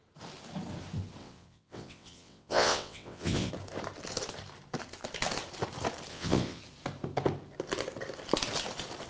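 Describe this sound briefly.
Cardboard trading-card boxes torn open by hand and their foil card packs handled: irregular crinkling and tearing in bursts.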